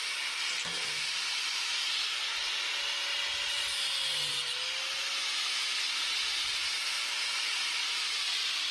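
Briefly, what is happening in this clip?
Angle grinder cutting through steel frame tubing.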